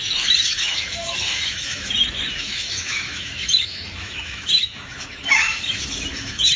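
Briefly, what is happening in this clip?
Budgerigars chattering and warbling, a dense run of quick high chirps and trills.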